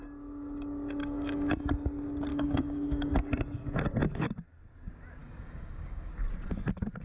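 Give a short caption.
Demolition-derby car's 355 V8 idling through open headers with a steady drone, under scattered sharp knocks and clicks.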